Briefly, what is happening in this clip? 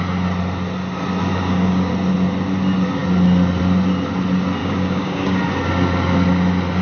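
Kubota DC-70 Plus rice combine harvester's diesel engine running steadily under load as it harvests in deep mud, a continuous low drone.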